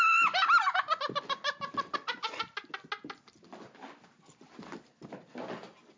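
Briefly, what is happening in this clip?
A girl laughing hard in long, breathless bursts of high-pitched giggling.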